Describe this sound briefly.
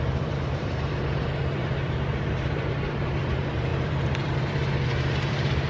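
A loaded iron-ore train's wagons rumble past on steel rails over the steady, deep hum of the EMD SD70LC diesel locomotive working as a remote helper pushing at the tail. The hum and the overall noise grow slowly louder as the locomotive approaches.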